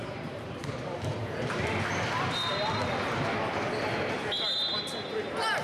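Gymnasium hubbub during a youth basketball game: overlapping voices echoing in the hall, with a basketball bouncing on the court. A thin high squeal sounds briefly about halfway through and again, longer, near the end.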